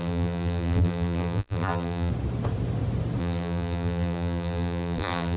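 Sharp clicks of golf balls being chipped: club-on-ball strikes and balls knocking into other balls. There are a few of them, spaced a second or more apart, and the loudest comes near the end, over a steady low hum.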